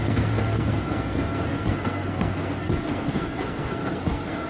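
Electric inflator blower of an inflatable bounce castle running steadily with a constant hum, with a handful of soft thumps from a child bouncing on the inflated vinyl floor, the loudest about three seconds in.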